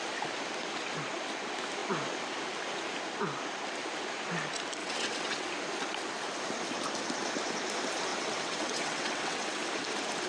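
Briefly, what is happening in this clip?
Soil being scraped and brushed away by hand and with a small wooden tool, heard as a few faint scrapes and taps over a steady rushing noise like running water.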